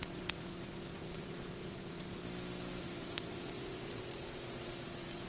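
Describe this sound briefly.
Steady electrical hum and hiss of an analog videotape recording, with no programme sound.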